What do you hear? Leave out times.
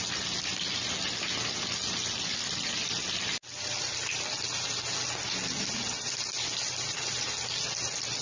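Chicken pieces shallow-frying in hot oil in a frying pan: a steady, dense sizzle.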